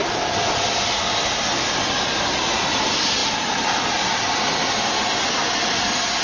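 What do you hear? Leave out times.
Steam locomotive 44871, an LMS Black Five 4-6-0, giving off a loud, steady hiss of steam.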